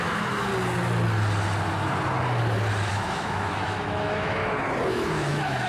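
Several cars passing at speed one after another, engines running at high revs, with the pitch dropping as each one goes by and the sounds overlapping.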